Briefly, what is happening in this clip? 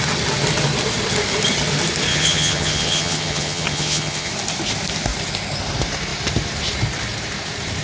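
Model diesel locomotives (a Fleischmann V100 and a Roco V90) running with their wagons on sectional track. The electric motors and gears give a steady whir.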